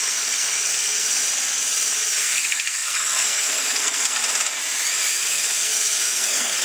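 A 1½-inch (38 mm) hole saw in a power drill cutting into the stainless steel baffle inside a Yamaha Virago 1100 muffler: a steady, loud, high-pitched screech of metal, which stops suddenly near the end.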